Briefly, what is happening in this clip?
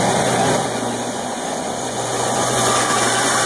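Band saw running and cutting through a wooden plank, a steady hum under the noise of the blade in the wood.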